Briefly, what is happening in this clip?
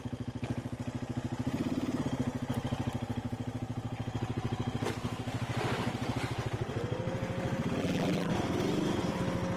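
Honda Foreman ATV's single-cylinder four-stroke engine running.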